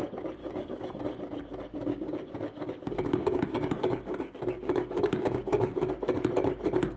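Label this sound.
French press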